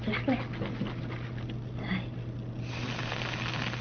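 Aerosol whipped-cream can spraying with a steady hiss that starts about three quarters of the way in.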